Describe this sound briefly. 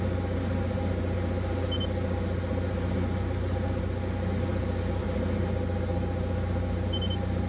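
Light aircraft's engine and propeller running steadily, heard from inside the cockpit on final approach.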